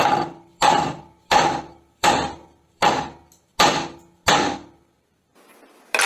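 A homemade hatchet, an aluminium plate glued to a steel rod with super glue and Polysorb, chopping down on a laminated chipboard board seven times, about every three-quarters of a second, as a strength test of the glued joint. A sharper double knock follows near the end.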